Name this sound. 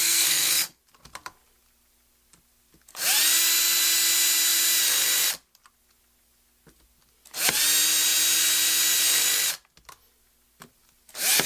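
cordless drill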